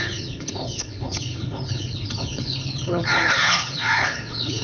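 Chickens clucking, louder about three seconds in, with many small birds chirping throughout.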